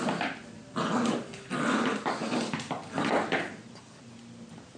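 Three-month-old Staffordshire Bull Terrier and Miniature Australian Shepherd mix puppy growling in play, in four or five short bursts while it worries a rubber tire toy; the growls die away a little before four seconds in.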